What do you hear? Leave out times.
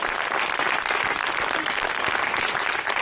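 A crowd applauding: many hands clapping, dense and irregular.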